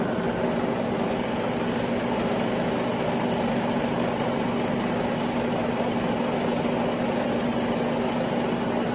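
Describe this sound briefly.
Sachman bed milling machine's feed drive running steadily while the ram moves in cross travel at feed rate: a continuous motor-and-gearbox hum with a steady low tone.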